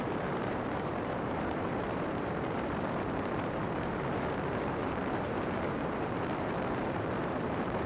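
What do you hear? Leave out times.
Steady in-flight noise of a motorized hang glider (ultralight trike): wind rushing over the microphone, blended with the drone of its engine and pusher propeller, at an even level throughout.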